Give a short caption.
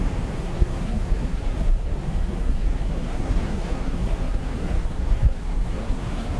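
Rough Atlantic surf: waves breaking and foaming onto the beach in a continuous, rising and falling wash. Wind buffets the microphone with a steady low rumble.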